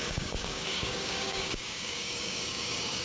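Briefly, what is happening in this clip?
Band sawmill machinery running with a steady hissing noise.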